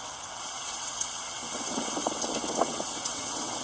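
Hail and rain falling steadily on wet paving: a constant hiss with scattered sharp ticks of hailstones striking.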